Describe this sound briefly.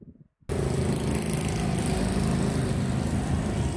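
Small motorcycle engine running steadily close by, loud.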